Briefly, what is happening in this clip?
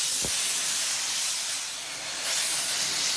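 GWR pannier tank locomotive No. 1369 pulling away, with a loud continuous hiss of steam venting at track level, typical of open cylinder drain cocks.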